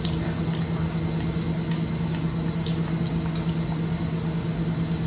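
Baby monkey chewing and lip-smacking on a snack: faint, scattered small wet clicks, over a steady low hum.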